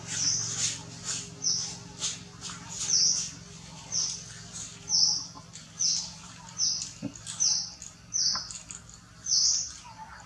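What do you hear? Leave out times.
A bird chirping.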